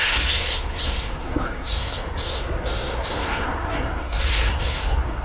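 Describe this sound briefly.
Aerosol spray-paint can hissing as red fill is sprayed onto the wall.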